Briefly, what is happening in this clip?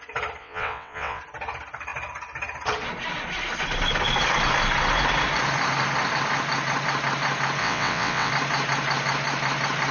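Vehicle engine sounds laid over toy play, in three parts: first a run of rising and falling pitch sweeps like revving.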